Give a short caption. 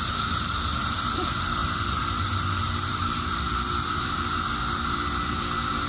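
Dense chorus of periodical cicadas.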